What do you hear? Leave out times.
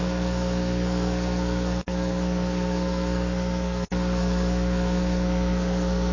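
Steady, low-level electrical hum on the audio feed, made of several steady pitches over a faint hiss.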